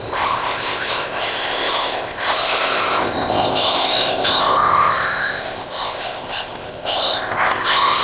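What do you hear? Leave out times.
Mini RC drift truck's electric motor and geartrain whining under full power as it is driven. The pitch shifts with the throttle, and the whine cuts out briefly several times when the throttle is released.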